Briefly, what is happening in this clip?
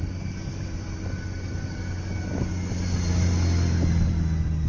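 Honda Gold Wing's flat-six engine running at low speed as the touring bike circles slowly.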